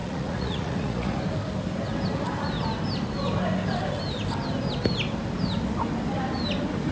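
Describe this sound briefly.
Chickens clucking and calling softly while foraging.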